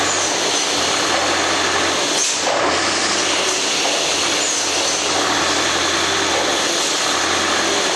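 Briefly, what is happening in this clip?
Automatic board feeder with a vacuum suction-pad gripper running.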